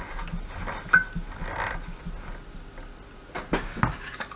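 A few faint clicks and taps as the radiosonde's circuit board is moved about under the microscope: one about a second in, and three close together near the end.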